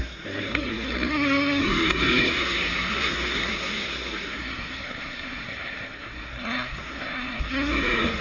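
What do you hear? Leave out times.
Motocross bike engine revving hard and dropping back again and again as the rider accelerates, shifts and slows for corners, with wind rushing over the helmet-mounted microphone.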